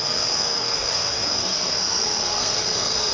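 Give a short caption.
Insects trilling steadily at a high pitch.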